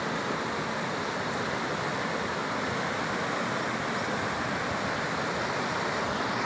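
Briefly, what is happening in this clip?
Steady rushing of a fast mountain river running over rocks and rapids.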